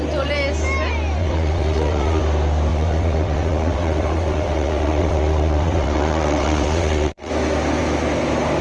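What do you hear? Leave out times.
Diesel generator sets in a train's luggage, brake and generator car running with a loud, steady low drone and hum.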